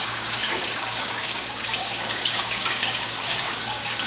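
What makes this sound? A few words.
water tap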